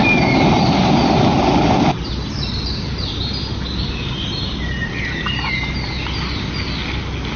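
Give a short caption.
A noodle-and-egg mixture frying in hot oil in a pan over a portable gas canister stove.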